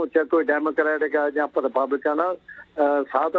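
A man talking over a telephone line, his voice thin and cut off in the highs as a phone call sounds, with a brief pause between phrases.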